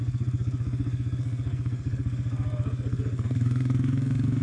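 ATV engine idling with a fast, even throb, then revving up and pulling steadily under load about three and a half seconds in as the quad drags a log free on a chain.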